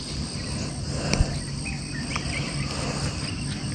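Steady chorus of insects chirring, with a single short knock about a third of the way through.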